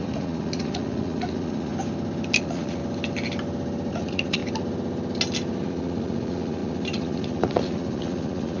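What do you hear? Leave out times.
Large plastic toy building blocks clicking and clattering as a toddler picks them up and knocks them together, a scattering of sharp clicks.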